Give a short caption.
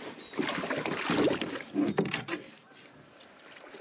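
Kayak on the water: irregular swishing and splashing of water around the hull, with a few sharp knocks along the way.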